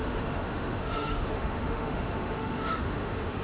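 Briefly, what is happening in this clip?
Seagulls calling around a ship at sea: three short cries over a steady low rumble.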